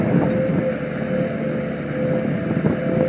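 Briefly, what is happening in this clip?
Gehl 6635DXT skid steer's engine running steadily as it works.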